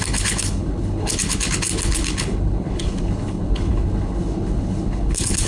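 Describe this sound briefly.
Eurasian red squirrel gnawing open pine nuts, cracking the shells with its teeth.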